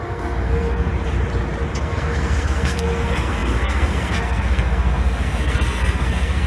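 Commuter train rolling by: a steady low rumble with a faint steady hum over it.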